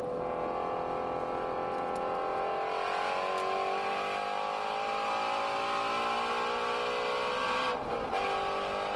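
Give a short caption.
2017 Ford Shelby GT350's 5.2-litre flat-plane-crank V8 running hard at high revs, heard through an exhaust microphone.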